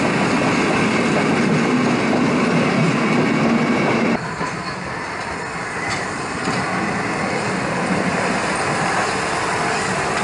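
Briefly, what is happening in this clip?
Steam-hauled passenger train passing close by, its coach wheels clattering over the rail joints. The sound builds to a loud, steady run of passing coaches.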